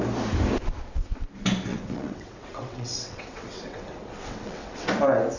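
An office chair scraping and creaking as a person sits down at a desk, with a knock about a second in and papers being handled.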